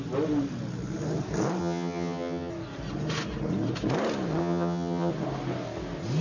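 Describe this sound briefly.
Porsche 993 Carrera RS's air-cooled flat-six running and being revved again and again, its pitch rising and falling with each blip.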